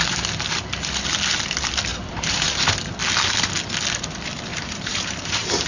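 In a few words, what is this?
aluminium foil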